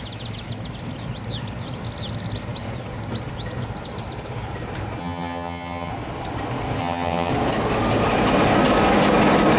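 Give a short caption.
Class 24 diesel locomotive's Sulzer six-cylinder engine running steadily as it approaches at low speed.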